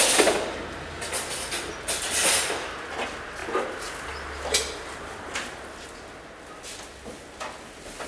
S+U Wittenau - Eingang, Obststand / entry area, fruits stand
18.03.2009 19:15 fruit stand, closing time, pack and clean up